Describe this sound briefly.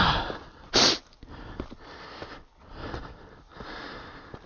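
A person breathing hard and puffing from the exertion of climbing a steep slope on foot in heavy riding boots.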